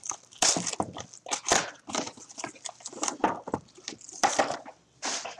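A cardboard trading-card hobby box being opened by hand and its two mini boxes pulled out and set on a wooden desk: a run of irregular scrapes, rustles and light knocks.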